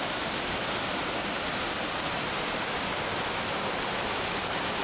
十分瀑布, New Taipei City - Waterfall
New Taipei City, Pingxi District, 13 November 2012